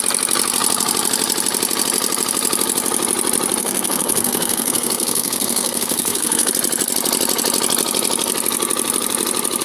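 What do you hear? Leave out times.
Small single-cylinder diesel engine running with a steady exhaust beat, while its misfire and hunting are being set right.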